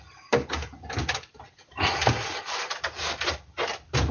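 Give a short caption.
Plastic clicks, knocks and scraping from a flat-screen monitor's casing and parts being handled as it is taken apart.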